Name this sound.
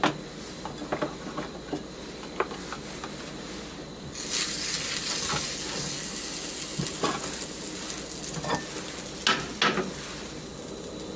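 frying oil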